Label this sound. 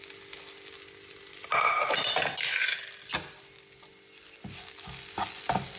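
spatula stirring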